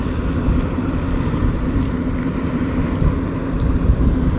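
A steady low outdoor rumble, uneven from moment to moment, with a few faint clicks over it.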